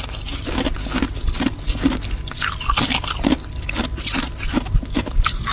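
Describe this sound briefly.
Freezer frost being bitten and chewed close to the microphone: a dense, irregular run of crisp crunches.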